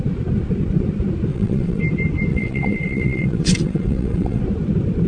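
Steady low background rumble, with a thin high tone for about a second and a half starting two seconds in, then a single sharp click near the four-second mark.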